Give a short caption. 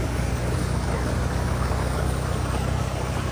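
Can-Am Defender side-by-side's engine running at a steady speed, a low, even drone.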